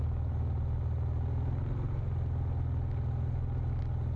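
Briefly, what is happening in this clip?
Off-road vehicle driving slowly along a bumpy dirt trail: a steady low engine and drivetrain rumble, with a few knocks and rattles from the rough ground.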